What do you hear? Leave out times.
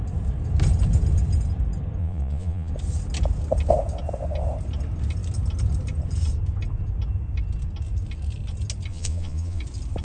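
Freight train rolling slowly past, heard from inside a car: a low rumble with scattered clicks and clanks of wheels and cars.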